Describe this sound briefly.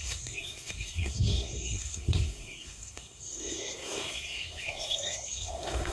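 Outdoor field ambience.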